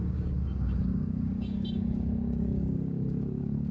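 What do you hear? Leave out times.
Car engine running steadily, its pitch drifting slightly up and down.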